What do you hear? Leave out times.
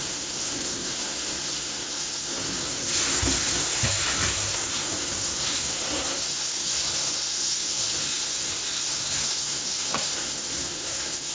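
Handheld shower head spraying a steady hiss of water onto boots and the bathtub floor.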